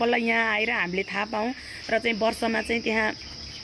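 A steady, high-pitched drone of insects runs behind a woman's talking. Her speech stops a little after three seconds in, leaving the insect drone alone.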